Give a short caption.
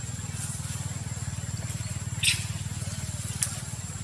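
A steady low motor hum with a fast even pulse, under a thin constant high whine.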